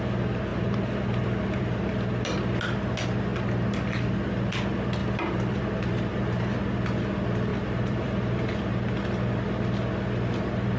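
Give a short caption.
Metal scrapers spreading and smoothing rolled-ice-cream base across a steel cold plate.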